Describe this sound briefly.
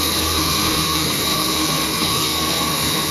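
Sawmill band saw running steadily with a constant hum and whine as a mango wood slab is fed through it.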